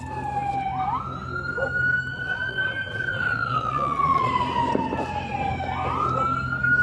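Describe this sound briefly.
Emergency vehicle siren on a wail setting. Each cycle jumps quickly up in pitch, holds briefly.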